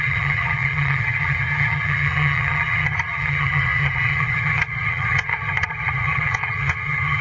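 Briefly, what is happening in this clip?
Redline Revolt off-road buggy's engine running steadily while driving on dirt tracks, heard from a camera mounted on the buggy.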